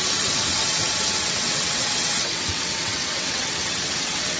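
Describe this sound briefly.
Steady hiss of background noise that changes in tone at several cuts.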